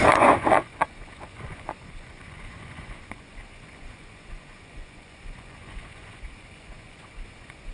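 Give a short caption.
River water lapping and splashing close by around a wading angler.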